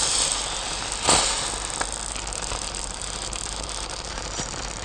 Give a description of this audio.
warming up a serving of pumpkin chili. very talkative dish.